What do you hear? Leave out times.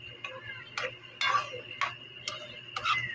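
Sharp, irregular clinks of a metal ladle against a steel wok while a simmering vegetable stew is stirred, about ten in all, some with a short ring.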